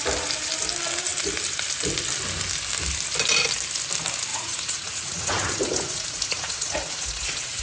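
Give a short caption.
Butter sizzling steadily around a beef steak searing in a grill pan.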